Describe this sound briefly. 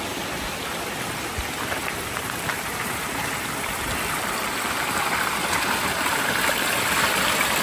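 Mountain valley stream running over rocks.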